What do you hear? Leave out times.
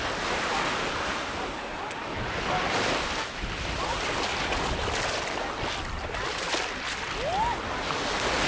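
Small sea waves breaking and washing up a sandy shore.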